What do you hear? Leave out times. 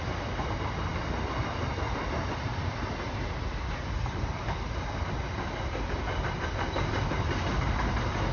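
Freight train's container wagons rolling past, a steady rumble of steel wheels on the rails with a few sharp clacks as the wheels run over the rail joints.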